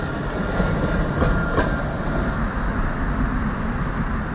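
Light-rail tram running past on its rails: a steady rumble of wheels on track, with a few sharp clacks about one to one and a half seconds in.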